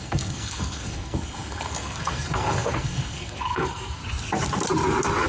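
Light water splashes and drips from hands and a fishing net being worked in river water among leafy branches beside a canoe, with scattered small clicks and knocks.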